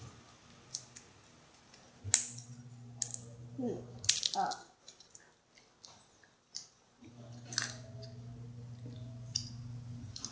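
Peanut shells being cracked and peeled by a child's fingers, with scattered sharp clicks as peanuts and shells knock against a stainless-steel bowl.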